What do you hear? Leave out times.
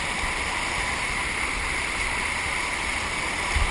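Rushing floodwater of a swollen river heard from a kayak running its rapids.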